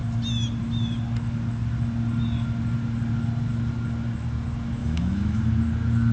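Steady drone of nearby lawn mower engines, with a second engine tone rising in pitch about five seconds in. A few short, repeated bird chirps in the first second.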